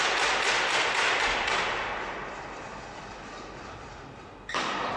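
Spectators applauding after a badminton rally ends, a quick run of claps that dies away within about two seconds. Near the end a single sudden thump rings out in the hall.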